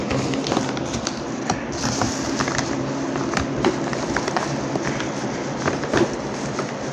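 Rustling and crinkling of a padded paper mailer being handled and opened, with many small scattered clicks and crackles.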